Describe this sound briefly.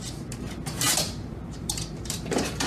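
A small dog's claws clicking and scraping on a hard wood-look floor as it pushes a door.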